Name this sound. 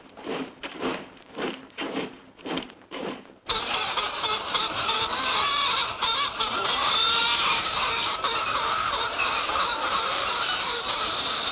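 chickens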